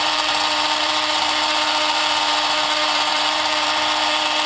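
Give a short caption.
Countertop blender motor running at a steady speed with an even whine, blending thin egg yolks and mustard into a smooth base before any oil is added.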